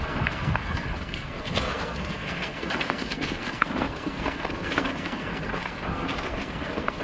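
Mountain bike rolling along a dirt trail: a steady crunching rumble from the tyres with frequent small clicks and rattles, and wind on the microphone.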